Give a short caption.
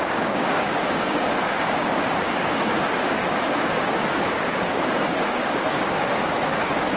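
Shallow mountain stream rushing and babbling over rocks: a steady, even wash of flowing water.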